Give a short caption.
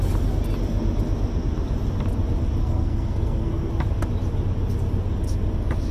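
Steady low outdoor background rumble with a few faint, sharp knocks scattered through it.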